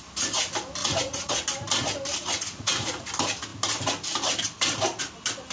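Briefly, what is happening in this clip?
Ladle scraping and clanking against a metal wok as noodles and ground meat are stirred and tossed.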